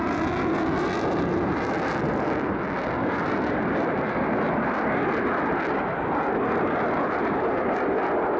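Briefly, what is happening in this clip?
Mitsubishi F-2 fighter's single General Electric F110 afterburning turbofan, loud and continuous as the jet manoeuvres overhead in afterburner.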